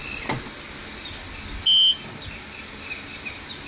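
Tractor dashboard warning beeper giving one short, steady, high-pitched beep about two seconds in, with the ignition switched on and the engine not yet started. A faint click comes about half a second in.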